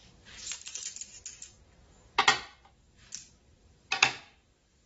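Go stones being set down on the board: a few faint, sharp clicks. The clearest come about two and a half seconds and four seconds in.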